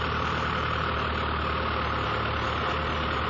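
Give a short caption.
Hangzhou (Hangcha) forklift engine running steadily while the truck carries a loaded steel rack.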